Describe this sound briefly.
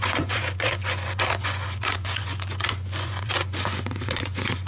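Scissors cutting through a paper plate.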